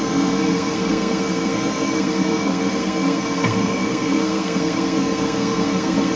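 Steady workshop hum with several faint fixed tones over a light hiss, and one faint click about three and a half seconds in.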